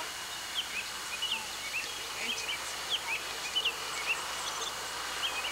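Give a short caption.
Small birds chirping, many short quick calls scattered through, over a light steady background hiss and a thin steady high tone.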